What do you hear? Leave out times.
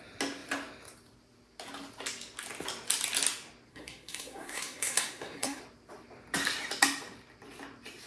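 Kit packaging and pieces being handled by hand.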